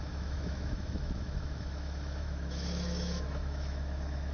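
Bobcat T66 compact track loader's diesel engine running steadily while its lift arms raise the grapple bucket, with a short hiss about three seconds in.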